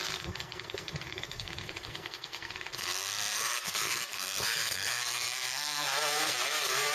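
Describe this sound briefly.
Dirt bike engines revving on a steep hill climb, the pitch rising and falling again and again as the throttle is worked.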